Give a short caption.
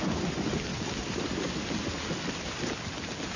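Thunderstorm.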